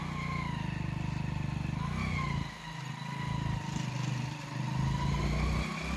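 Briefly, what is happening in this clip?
Motorcycle engine running steadily while riding.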